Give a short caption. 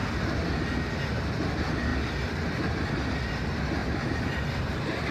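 Loaded rock train's open-top aggregate hopper cars rolling steadily past, a continuous wheel-on-rail rumble that does not let up.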